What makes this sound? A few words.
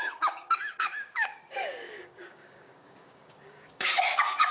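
laughter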